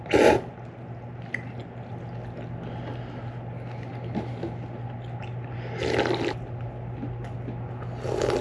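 Slurping of cold naengmyeon noodles right at the start, then two short slurping sips of the cold noodle broth later on, the second drunk straight from the bowl.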